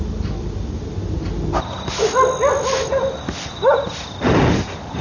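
Low room hum, then an abrupt change about two seconds in to outdoor night ambience. A steady high-pitched drone runs under short, yelping animal calls, with a breathy rush of air a little past halfway.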